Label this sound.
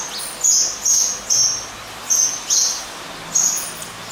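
animal chirp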